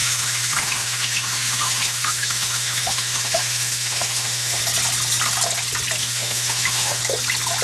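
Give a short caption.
Water running steadily from a faucet into a stoppered sink as the basin fills, splashing over a brass clock movement rinsed under the stream.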